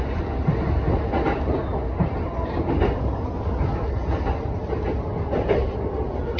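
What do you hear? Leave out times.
Electric commuter train running into a station, heard from inside the front car: a steady rumble of wheels on rail, with irregular clicks and knocks as the wheels cross rail joints and switches.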